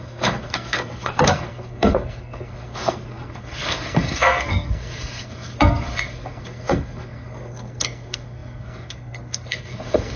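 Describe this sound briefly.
Scattered metal clicks, clinks and knocks of hands and tools working a brake-line bracket loose from a front strut.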